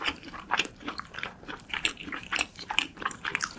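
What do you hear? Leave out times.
Close-miked biting and chewing of breaded, deep-fried cheese sticks: many sharp, crisp crunches of the fried coating, one after another.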